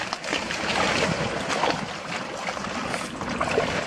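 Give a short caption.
Hands digging and groping in wet mud and shallow water: irregular squelching, small splashes and trickling, with crackles of leaves brushed aside.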